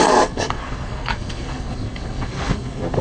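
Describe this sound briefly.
Noodles slurped loudly from a bowl of instant udon in broth.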